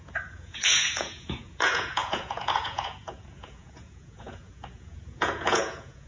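Fluffy slime being stirred in a bowl: a few brief scraping, sticky sounds, the loudest about half a second in, a run of them around two to three seconds, and another near the end.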